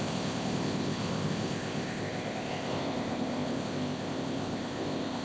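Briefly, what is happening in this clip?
Cessna 150's Continental O-200 four-cylinder engine and propeller droning steadily, heard inside the cockpit in flight.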